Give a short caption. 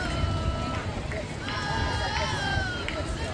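Several high voices yelling long drawn-out calls, two stretches of shouting one after the other.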